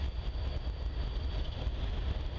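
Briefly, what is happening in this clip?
Freight cars of a mixed freight train rolling past on curved track.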